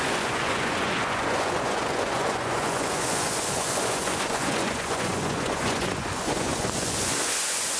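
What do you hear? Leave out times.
Steady, loud rush of wind and jet-turbine noise from a 3-metre radio-controlled sport jet in flight. A high hiss swells and fades several times.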